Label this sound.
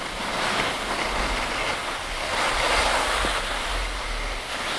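skis on snow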